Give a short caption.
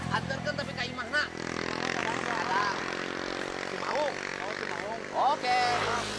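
A motor vehicle engine running at a steady speed under men's talk.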